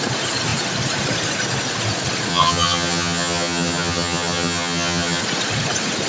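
Steady low rumble of an idling diesel engine, most likely the locomotive of the standing goods train.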